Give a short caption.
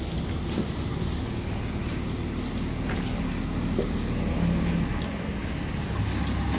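Heavy diesel engine of construction machinery running steadily, a low drone that holds at one pitch.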